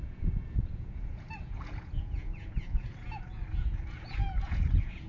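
Birds calling: a string of short honking and chirping calls, some sliding in pitch, over low rumbling noise.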